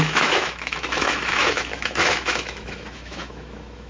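Packaging crinkling and rustling in the hands as a scarf headband is unwrapped, a quick run of irregular crackles that dies away about three seconds in.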